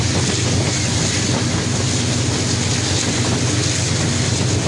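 Diesel locomotive running hard under load, a steady low engine drone with the rushing noise of the fast-moving train, heard from beside the locomotive as it climbs a gradient hauling about a thousand tons of cargo.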